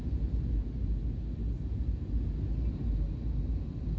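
Steady low rumble of an Airbus A320's engines and rushing air, heard inside the passenger cabin during the approach to landing.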